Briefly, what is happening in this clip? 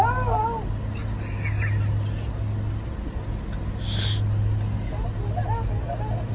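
A man singing along without clear words, his voice wavering and sliding in pitch in short phrases, over a steady low hum.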